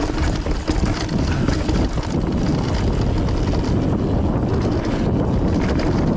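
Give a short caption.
Steady wind rush over the camera microphone of a mountain bike riding a trail, mixed with the constant rumble and rattle of tyres and bike on the dirt.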